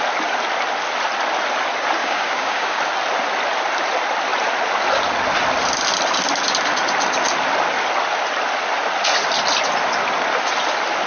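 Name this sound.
river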